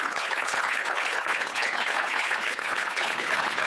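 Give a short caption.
Audience applauding: dense, steady clapping that starts all at once and carries on without a break.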